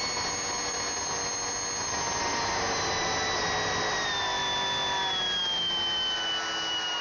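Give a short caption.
Overvolted vacuum cleaner universal motor, fed through a variac straight to its brushes, running at very high speed with a loud high whine while its brushes spark heavily; the pitch sags and climbs again as the speed changes.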